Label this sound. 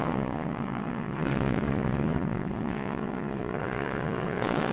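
aircraft engine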